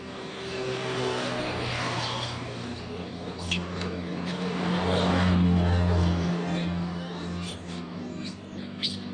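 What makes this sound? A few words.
car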